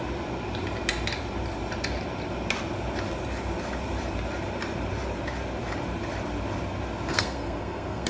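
Steady low room hum with a few light clicks and taps, about four in all, from small metal items being handled on a counter.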